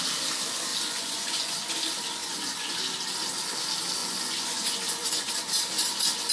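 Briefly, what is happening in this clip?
Kitchen faucet running steadily into a sink while dishes are rinsed by hand.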